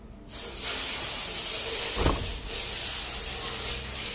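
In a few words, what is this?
steam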